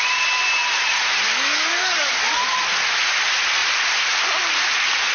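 Studio audience applauding steadily, with a few high, rising and falling calls over the clapping.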